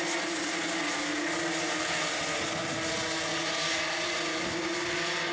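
A pack of two-stroke racing karts running together round the circuit: a steady, high buzzing engine whine made of several overlapping pitches.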